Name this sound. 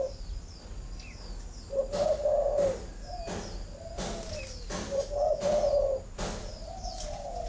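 dove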